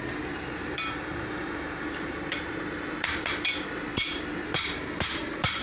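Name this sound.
hammer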